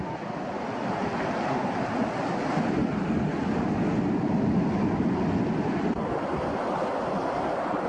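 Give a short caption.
Sea surf breaking and washing over shore rocks.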